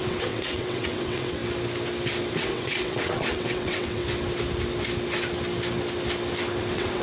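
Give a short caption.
A cloth rag wiping wet paint off a painted EVA foam piece: a run of faint, irregular rubbing scuffs as the excess is rubbed away to weather the foam.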